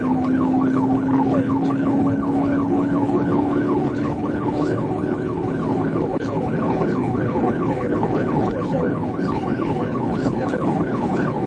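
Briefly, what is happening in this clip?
Police cruiser siren on a wail.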